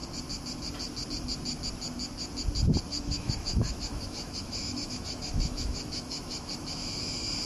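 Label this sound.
cicada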